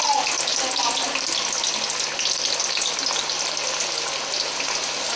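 Hot oil sizzling and crackling in a skillet as soul rolls fry, a dense patter of tiny pops over a steady hiss that eases off slightly.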